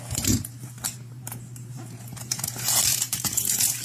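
Hands handling a cardboard box of trading cards: scattered taps and scrapes on the cardboard, a soft thump about half a second in, and denser scraping and rustling near the end.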